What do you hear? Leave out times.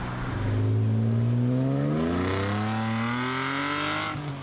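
A car accelerating hard away, its engine note climbing through the gears with a brief drop in pitch at each of two gear changes.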